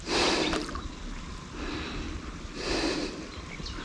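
A man breathing hard near the microphone: two heavy breaths about two and a half seconds apart, winded from the effort of fighting a big carp on the rod.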